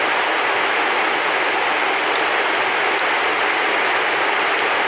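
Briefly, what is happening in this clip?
A river rushing steadily, an even wash of water noise.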